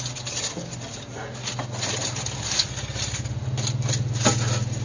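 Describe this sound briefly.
Scattered snaps and clicks of dry twigs being broken and pushed into a small wood cooking fire.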